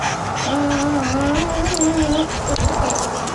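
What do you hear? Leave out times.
Boston terrier whining during play: long, wavering whines.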